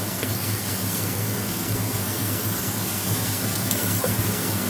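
Diced mixed vegetables sizzling steadily in a nonstick frying pan while they saute toward half done, over a constant low hum. A wooden spatula gives a couple of faint taps against the pan.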